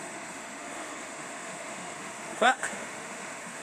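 A muddy, fast-flowing canal of running water, giving a steady rushing noise.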